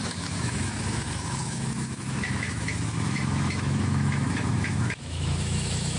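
A motor running steadily at idle: a loud, even low hum, briefly cut off about four and a half seconds in.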